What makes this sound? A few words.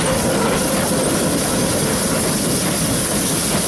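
steam locomotive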